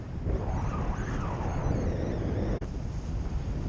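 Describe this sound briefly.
Airflow buffeting the action camera's microphone during paraglider flight, a loud, steady low rushing.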